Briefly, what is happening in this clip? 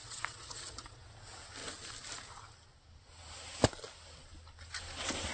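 Campfire being started and fed.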